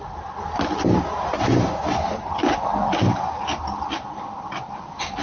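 A large pickled gherkin being bitten and chewed, with a string of short, irregular crunches that thin out in the last couple of seconds.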